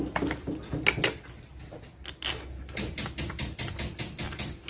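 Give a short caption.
Metal hand tool clicking and clinking against a small bolt on a starter motor as it is fitted and tightened.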